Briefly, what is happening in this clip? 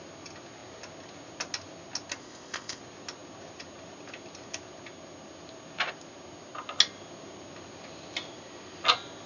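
Irregular light clicks and taps from screws and hardware being handled and fitted as a take-up motor is secured to a wooden quilting-frame end support.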